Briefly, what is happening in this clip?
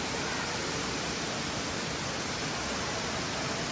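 Steady rushing and splashing water from the pools and water features of an indoor water park, echoing in the big hall.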